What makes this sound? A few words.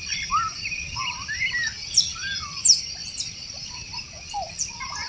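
insects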